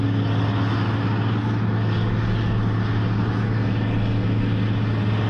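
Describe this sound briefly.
Heavy diesel engine of a CAT Challenger tractor pulling a scraper pan, running steadily with a constant low hum and no change in pitch.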